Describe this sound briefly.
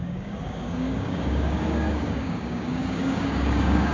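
Automated side-loader garbage truck's diesel engine running and revving up and down in several rising and falling swells, with a couple of short air-brake hisses.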